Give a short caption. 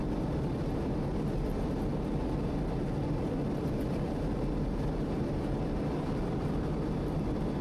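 Steady loud roar of a Volvo B7TL double-decker bus's engine cooling fan, heard from inside the moving bus along with engine and road noise.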